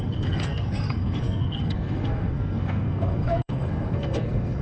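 Steady low rumbling workshop noise, with a few light metallic clinks in the first two seconds; the sound cuts out for an instant a little past halfway.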